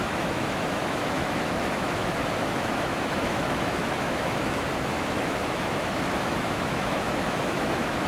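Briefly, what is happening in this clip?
A wide waterfall pouring in a full curtain onto a rocky riverbed: a constant, even rush of falling water with no change in level.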